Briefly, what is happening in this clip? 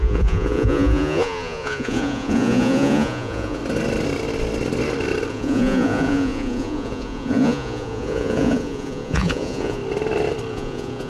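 Off-road dirt bike engine being ridden along a trail, revving up and down again and again.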